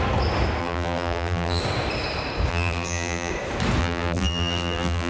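Basketball game in a gym: sneakers giving short high-pitched squeaks on the wooden floor and the ball bouncing, over the echo of the hall.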